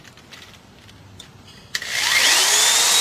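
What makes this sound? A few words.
electric drill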